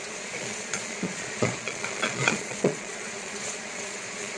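Black plastic spatula stirring a dry minced chicken mixture in a pressure cooker, scraping and knocking against the pot several times in the first three seconds, then only a faint steady hum.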